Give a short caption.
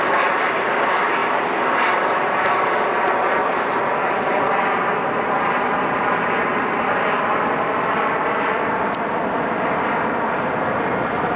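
Steady, loud engine drone with no breaks and no change in level.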